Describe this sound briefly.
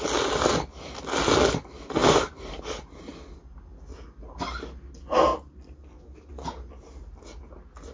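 A man slurping hot spaghetti noodles and chewing close to the microphone.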